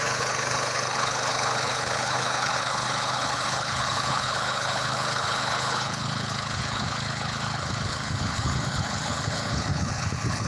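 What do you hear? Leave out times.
Walk-behind fodder reaper's small petrol engine running steadily under load as the machine mows tall grass.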